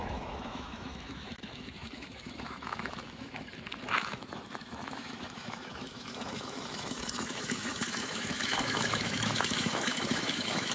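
Spring fountain's spout running a thin stream of water into its stone basin, a faint steady splashing that grows louder toward the end.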